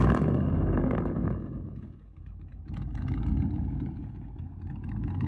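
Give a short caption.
Straight-piped exhaust of an OBS Chevy K1500 pickup, running straight from the headers to a 7-inch slash tip with no muffler, its stock engine just started.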